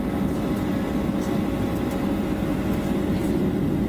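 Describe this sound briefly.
Steady in-flight cabin noise of a Boeing 737-800 on final approach: its CFM56-7B jet engines and the airflow over the fuselage make a heavy low rush with several steady whining tones on top.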